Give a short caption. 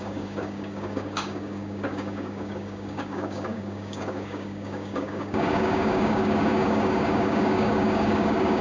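Samsung Eco Bubble front-loading washing machine running a wash cycle: a steady motor hum with light, irregular clicks and knocks as the load tumbles in the drum.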